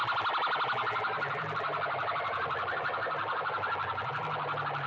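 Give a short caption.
Banks of horn loudspeakers blaring a loud, continuous siren-like wail.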